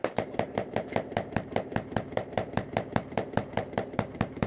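Rapid gunfire: a long unbroken string of evenly paced shots, about six a second, starting a moment in.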